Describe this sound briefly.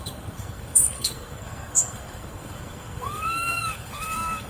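Birds calling: a repeated call of two arched, rise-and-fall whistled notes.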